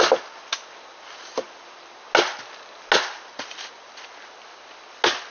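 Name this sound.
kukri chopping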